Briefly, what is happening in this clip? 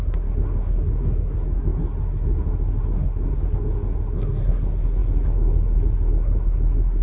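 Porsche Cayenne Turbo's twin-turbo V8 with factory sports exhaust idling steadily, heard from inside the cabin.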